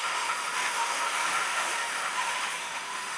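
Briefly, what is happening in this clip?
Climax geared steam locomotive and its cars rolling past and away along the track, wheels clattering on the rails, with a thin steady squeal running through; it eases slightly as the train pulls away.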